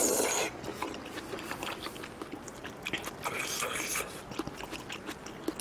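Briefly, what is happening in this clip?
Close-miked eating.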